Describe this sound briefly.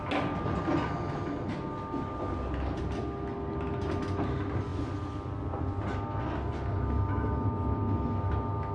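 Ganz-MÁVAG diesel multiple unit running, heard inside the passenger car: a steady engine and running-gear drone with several held tones.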